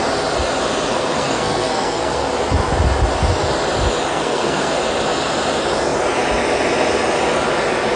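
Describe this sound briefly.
Handheld gas torch flame hissing steadily as it heats lead body solder on a steel car panel, with a few faint knocks.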